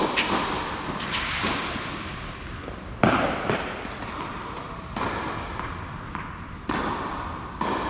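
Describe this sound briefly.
Tennis rally on a clay court.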